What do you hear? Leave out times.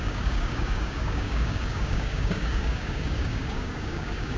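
City street ambience: a steady wash of traffic noise from passing cars.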